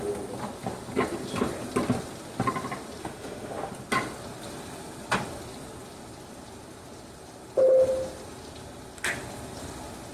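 Food sizzling steadily in a frying pan, with clicks and taps from seasoning jars being shaken and handled over the pan. A short ringing clink, the loudest sound, comes about seven and a half seconds in.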